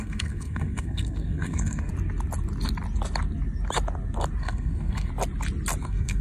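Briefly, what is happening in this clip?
A young macaque chewing and biting mouthfuls of peeled juicy fruit: a steady run of small wet clicks and smacks over a low steady rumble.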